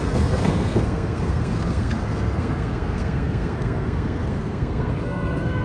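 Steady rumble of city street traffic. About four and a half seconds in, a steady high whine joins it and holds.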